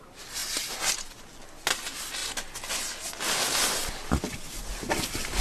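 Rustling and crinkling of nylon down clothing and bedding as a person shifts about on a sleeping pad, growing louder, with a few heavy low thuds near the end.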